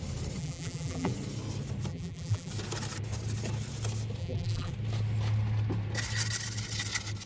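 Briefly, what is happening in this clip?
Repeated scrubbing and rubbing strokes on engine-bay surfaces, working in degreaser, over a low steady hum.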